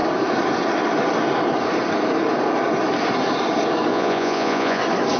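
A steady rushing roar at an even level, without a beat.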